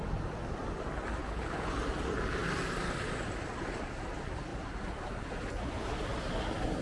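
Wind buffeting the microphone: a steady, rumbling noise without distinct events.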